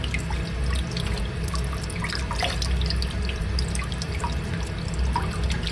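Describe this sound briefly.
Water running into a kitchen sink while parboiled pork pieces are rinsed by hand, with small drips and splashes throughout. This is the rinse that washes the scum off the pork after preboiling.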